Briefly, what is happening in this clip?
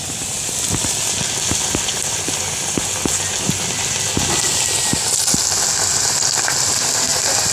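Raw jackfruit patties shallow-frying in hot oil in a small iron wok.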